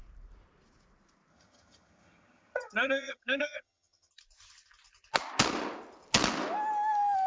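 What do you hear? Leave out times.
A hunting dog gives a quick run of barks.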